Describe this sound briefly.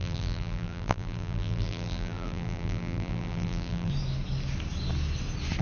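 Outdoor background with a steady low rumble and faint, short bird chirps now and then.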